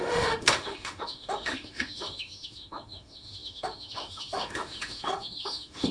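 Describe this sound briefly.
Silkie chicks peeping continuously in quick, high-pitched chirps, with Silkie mother hens clucking over them every so often.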